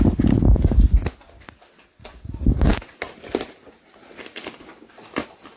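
Low rumbling handling noise and one sharp knock as the camera is moved about. After that come faint, scattered scratching and rustling of kittens clambering inside a hanging fabric bag.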